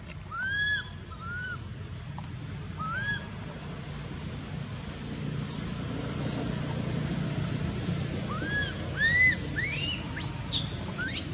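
Baby long-tailed macaque crying: short, high, squeaky arched cries, a few at first and then coming thick and fast from about seven and a half seconds in, with shriller squeals mixed among them.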